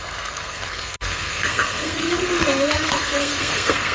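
Chopped vegetables sizzling as they are stir-fried in a steel pan, with the steel spoon knocking against the pan a few times in the second half.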